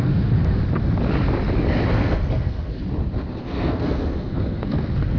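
Wind buffeting the microphone of a snowboarder's action camera during a fast downhill run: a steady low rumble. A hiss from the board's edge carving through snow swells on each turn, about every two seconds.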